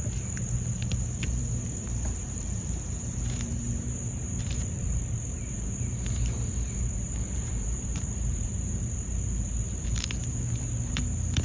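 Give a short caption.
Steady high-pitched insect trilling, cricket-like, running unbroken.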